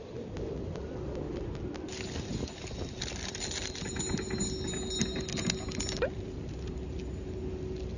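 Steady low rumble of city street traffic with a steady hum that stops near the end. For a few seconds in the middle a higher hissing noise joins in.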